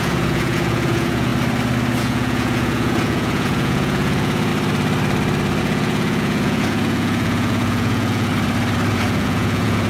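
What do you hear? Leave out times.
Aura high-speed multi-head Aari embroidery machine running at 1200 rpm, its needles stitching zari thread into net fabric: a loud, steady mechanical hum with a fast, even needle clatter.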